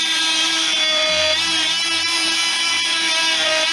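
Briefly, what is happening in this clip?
Electric oscillating multi-tool with a narrow blade running steadily as it cuts a hinge slot into the wooden tailplane edge, a constant whine whose pitch wavers slightly as the blade bites.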